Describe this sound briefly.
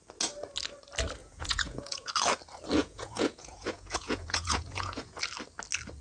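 Close-miked eating sounds: chewing and wet lip smacks while eating sticky date-palm jaggery chutney by hand, with scattered crisp clicks and crunches.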